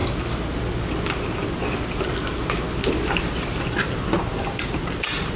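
People chewing chicken wings at close range, with scattered small mouth clicks and smacks; a sharper click about five seconds in is the loudest sound.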